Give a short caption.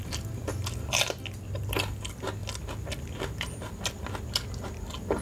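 Close-miked chewing of a mouthful of food.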